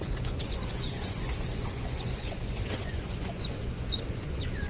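Smooth-coated otters chirping: a steady scatter of short, high-pitched squeaks, many falling in pitch, over a low rumble of city background. There is one sharp click right at the start.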